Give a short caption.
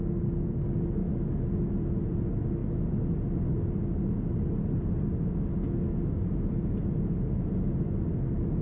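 Steady engine drone of a Boeing 787-9 heard from inside the passenger cabin.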